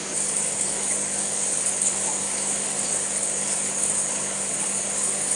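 Aquarium sponge filter bubbling steadily as air rises through the tank water, over a constant low hum.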